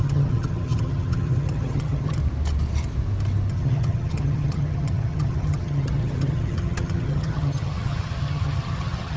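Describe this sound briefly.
Steady engine and road rumble heard inside the cabin of a moving vehicle.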